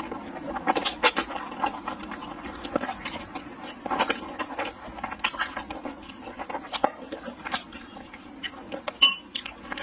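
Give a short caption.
A person eating sweet potato glass noodles close to the microphone: wet chewing and slurping, with many short smacks and clicks.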